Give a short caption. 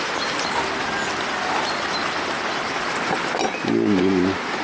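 Outdoor background with birds calling, broken by a few sharp knocks and clicks from a wooden plate and a metal lever lemon squeezer being handled.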